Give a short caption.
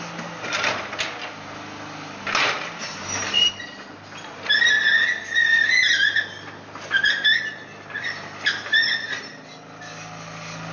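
A Case tracked excavator's diesel engine running steadily as its bucket tears into a wood-frame house, with repeated cracking and crashing of splintering timber and falling debris.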